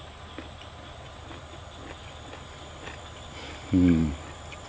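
Insects chirring steadily in the background. About four seconds in, a man gives a short humming 'mm', falling slightly in pitch, while chewing a sweet piece of baked yucca stalk.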